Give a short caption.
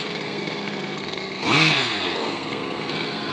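Small two-stroke engine of a petrol-powered remote-control buggy, revved hard in short throttle bursts, its high buzzing pitch rising and falling again and again as the car accelerates and slows.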